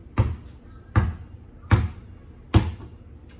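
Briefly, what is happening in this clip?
Basketball being dribbled: six sharp bounces.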